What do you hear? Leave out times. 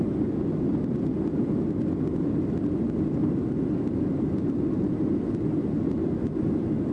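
Steady engine and airflow noise of a jet airliner climbing after takeoff, heard inside the cabin at a window seat. It is loud and even, with most of its weight low and no change.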